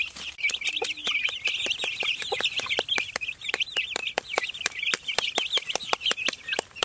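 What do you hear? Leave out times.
A flock of young chicks peeping continuously, with many short sharp taps of beaks pecking at loose soil close by.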